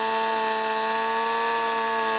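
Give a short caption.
Vintage two-man chainsaw running under load as it cuts through a thick log, its engine note continuous.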